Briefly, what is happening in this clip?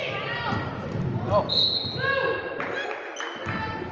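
Gym noise during a girls' basketball game: players' and spectators' voices echoing in the hall, a basketball bouncing on the hardwood court, and short high squeaks, most likely sneakers on the floor.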